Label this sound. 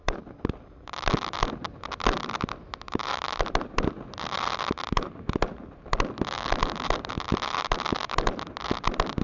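firecrackers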